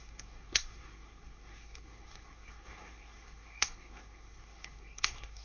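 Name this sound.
twigs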